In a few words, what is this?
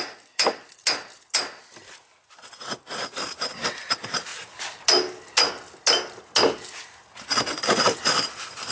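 hand tool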